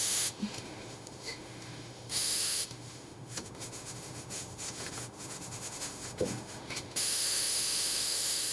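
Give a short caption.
Aerosol brake cleaner sprayed onto a truck's rear brake caliper bracket and rotor, in several hissing bursts.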